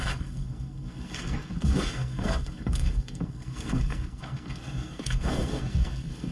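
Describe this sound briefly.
Hands digging and scooping damp worm-bin bedding of castings and shredded paper into a mesh sifting pan: irregular rustles and soft thuds with each handful.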